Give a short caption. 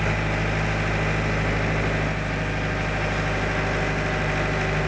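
Terex TX5519 telehandler's diesel engine running steadily under hydraulic load while the telescopic boom lifts logs high and lowers them.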